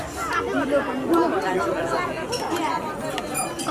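Several people chattering at once, overlapping voices with no single speaker standing out.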